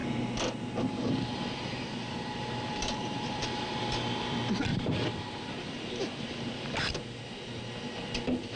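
Metal cover panel being handled and lifted off the lower cabinet of a videotape recorder console: a series of irregular clicks, knocks and scrapes, loudest about halfway through. Underneath is the steady hum of the running machine.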